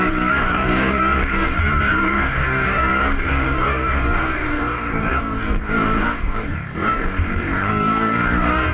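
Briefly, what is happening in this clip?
Dirt bike engines revving up and down as the bikes ride a dirt track.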